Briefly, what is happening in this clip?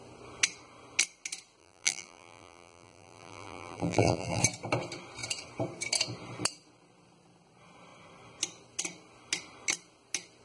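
Small round hard-coated candies rattling and pouring between two clear cups, with clicks of the cups against a stainless steel sink.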